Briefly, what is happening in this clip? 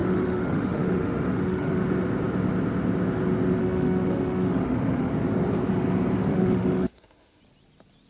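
Small car ferry's engine running steadily during the crossing, a loud even drone with a low hum.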